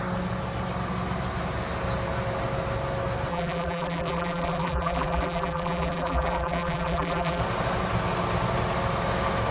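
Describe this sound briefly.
John Deere 8310R tractor's 9.0 L diesel engine idling steadily.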